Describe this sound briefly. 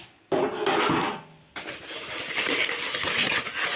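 Cardboard and plastic packaging crinkling and crumpling as it is handled. The noise comes in irregular bursts.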